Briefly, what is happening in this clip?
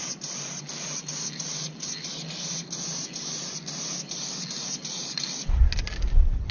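Aerosol spray-paint can hissing in long bursts, broken by many brief stops as the nozzle is released and pressed again.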